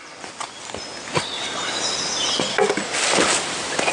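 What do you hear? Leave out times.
Wooden sticks cracking and knocking as they are handled and broken.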